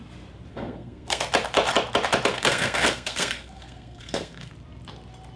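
Crispy roasted skin of a whole lechon (spit-roasted pig) crackling as it is cut with a knife and peeled away in one long strip. A dense run of rapid crackles starts about one and a half seconds in and lasts about two seconds, followed by a few single snaps.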